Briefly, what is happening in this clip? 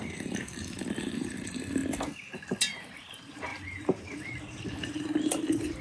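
Small birds chirping, with a few sharp clicks.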